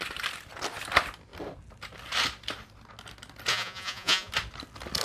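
Plastic case of a computer keyboard being pried and flexed by hand, still stuck shut: a string of irregular clicks and creaks.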